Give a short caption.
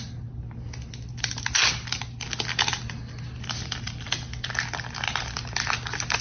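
Foil Pokémon booster-pack wrapper crinkling and tearing as it is opened by hand: a run of crackles.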